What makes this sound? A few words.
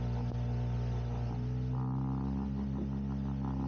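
outboard motor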